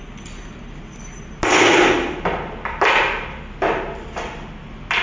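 Small brass parts of a fire-hose coupling lug being set down one after another on a tabletop. About six sharp clinks and knocks, each ringing briefly; the first, a little under one and a half seconds in, is the loudest.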